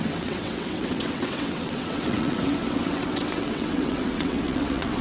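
Sparrows splashing as they bathe in a shallow basin of water: a scattered patter of small splashes and drips over a steady low background rumble.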